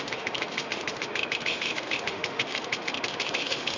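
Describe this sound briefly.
Coffee beans rattling as they are poured from a metal tin into a stainless steel hand coffee grinder, in several stretches of clatter, with a few sharp clinks and knocks of metal being handled.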